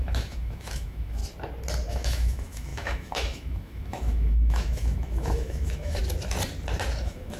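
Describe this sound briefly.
Origami paper being folded and creased by hand: faint, irregular crinkles and rustles of the paper, with a few sharper crackles.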